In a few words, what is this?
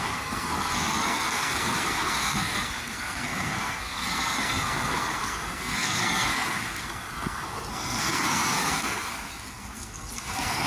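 lake waves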